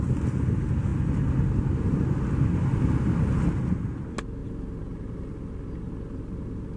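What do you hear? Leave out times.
A car driving on a snow-covered road.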